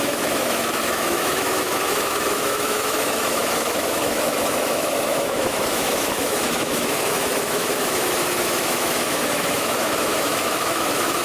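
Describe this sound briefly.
Go-kart engine running hard under the driver, its pitch slowly rising and falling as it speeds up and slows through the corners, over a loud rushing noise.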